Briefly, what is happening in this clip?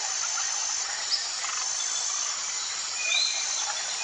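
Outdoor ambience of insects chirping in a fast pulsing trill.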